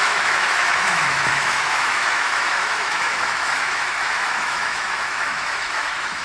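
Audience applauding in a theatre, a steady clatter of many hands that slowly dies down towards the end.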